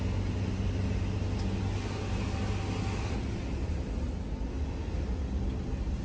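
Bus on the move, its engine running as a steady low rumble with road noise.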